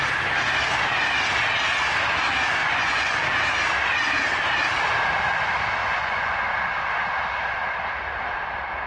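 An SNCF BB 26000 electric locomotive hauling Corail Intercités coaches passes at speed: a sudden loud rush as the locomotive goes by, then the rhythmic clatter of the coaches' wheels over the rails, slowly fading as the train moves away.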